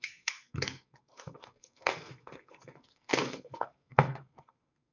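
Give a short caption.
Hockey card hobby box being opened by hand and its wrapped packs lifted out, with irregular crinkling and rustling of cardboard and wrappers.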